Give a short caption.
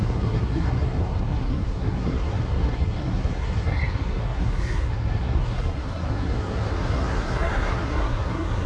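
Street traffic noise: a steady low rumble of passing vehicles.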